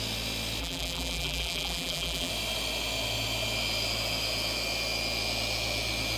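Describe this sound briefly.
DIY Detail 25 mm long-throw dual-action polisher running continuously with a foam pad pressed on a car door panel: a steady motor hum with a thin, even high whine over it.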